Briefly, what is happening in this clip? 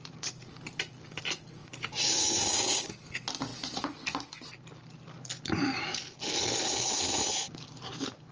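Close-up eating sounds: chewing and wet mouth clicks over cup ramyeon noodles and a triangle kimbap.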